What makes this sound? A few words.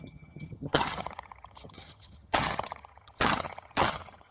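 shotgun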